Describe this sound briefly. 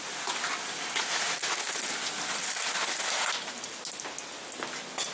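Garden hose on a soft shower spray, water spattering and dripping on a car's body, with irregular small taps and splashes.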